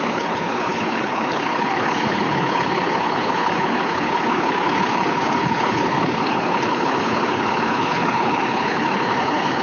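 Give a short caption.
2009 Seagrave Marauder II fire engine's diesel engine idling steadily in the firehouse bay, with a constant high-pitched tone running under it.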